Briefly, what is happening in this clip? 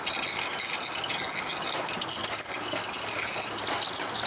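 Used motor oil dripping and trickling faintly from the opened oil filter housing, through a funnel into a drain pan, with many small irregular drips.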